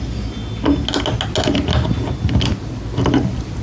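Plastic LEGO pieces clicking and tapping as a 2x4 plate is fitted and pressed onto a brick build: a scatter of small, sharp, faint clicks, bunched together about halfway through.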